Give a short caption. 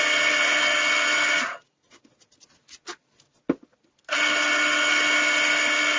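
Pillar drill running steadily with a Forstner bit, boring recesses for bolt heads in a wooden board.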